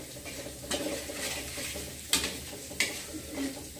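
Ground spice paste sizzling in oil in a metal wok while a spatula stirs and scrapes the pan, with two sharp scrapes a little after halfway. The paste is being sautéed until fragrant.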